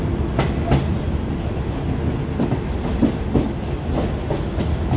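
Passenger carriage of an express train running at speed, heard from inside. There is a steady low rumble of wheels on the track, with several sharp clacks as the wheels cross rail joints.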